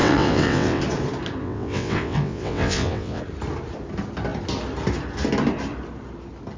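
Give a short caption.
Rustling, scraping and clattering around a wire chinchilla cage, with scattered clicks.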